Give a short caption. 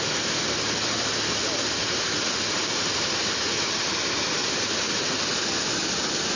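Waterfall pouring down a rock face into a pond: a steady, even rush of falling water.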